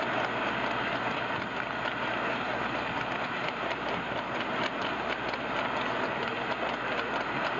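Steady engine and road noise of a vehicle driving along a dual carriageway at trotting pace.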